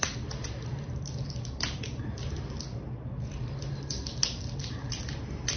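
Small batteries being handled in the fingers: a run of short, sharp clicks and light scrapes as they knock and rub against each other, with a cluster of clicks near the end.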